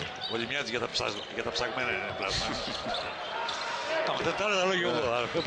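A basketball being dribbled on the court during live play, short bounces under voices, with a man's voice loudest near the end.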